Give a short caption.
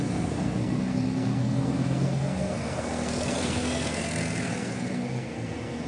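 Busy street traffic: vehicle engines running steadily close by.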